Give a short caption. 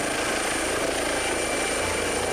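Helicopter rotor and engine sound: a steady whirring noise with a thin high whine over it.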